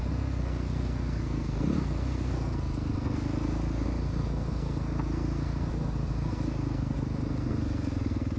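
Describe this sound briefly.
Enduro dirt bike's engine being ridden on a rough trail, its revs rising and falling as the throttle is worked, with occasional knocks.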